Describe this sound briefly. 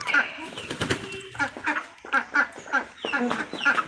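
Hens and a rooster clucking while they feed, short broken calls scattered throughout, with many sharp ticks of beaks pecking grain from plastic and metal feed bowls.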